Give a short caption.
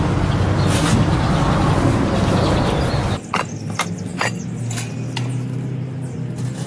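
Terracotta pots and clay saucers being picked up and set down on a wooden potting table: scattered short knocks and clinks.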